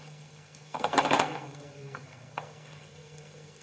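Spoon spreading chickpea-flour dhirde batter on a hot tava: light scraping and sizzling, with a louder short scrape about a second in.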